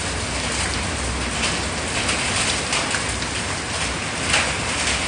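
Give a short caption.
Heavy rain falling steadily in a windstorm, a continuous downpour that swells briefly louder a few times.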